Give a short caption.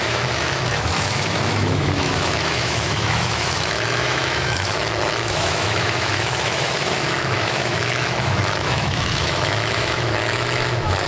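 Several demolition-derby pickup truck engines running hard and revving, rising and falling in pitch, as the trucks push against one another.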